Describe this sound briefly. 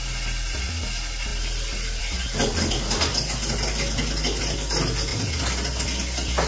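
Toilet tank fill valve filling on a low-opened supply, hissing and rattling as air works out of the water lines.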